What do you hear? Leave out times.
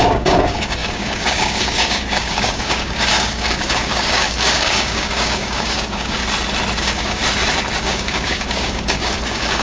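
Steady crinkling and crumpling of wrapping being handled.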